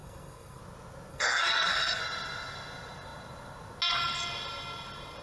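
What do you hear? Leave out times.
Necrophonic spirit-box app output.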